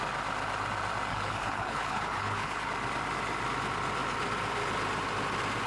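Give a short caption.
Engines of portable flood-water pumps running steadily at constant speed.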